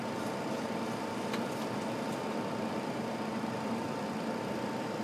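Steady flight-deck noise of a Boeing 737 on approach: an even rush of airflow and engines, with a constant high hum running through it.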